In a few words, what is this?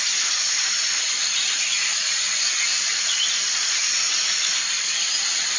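insects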